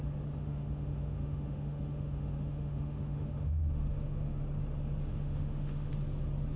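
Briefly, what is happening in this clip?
Van Hool NewA309 city bus with its MAN diesel engine and ZF gearbox, heard from inside the cabin: the engine runs steadily while driving.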